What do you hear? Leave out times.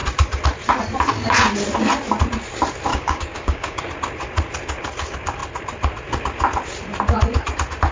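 Chef's knife chopping and mincing on a plastic cutting board: fast runs of knife strikes, with pauses and a few louder knocks as the blade gathers the pieces.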